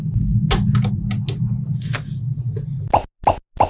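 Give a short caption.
Small magnetic balls clicking and snapping together in irregular sharp clicks over a steady low hum.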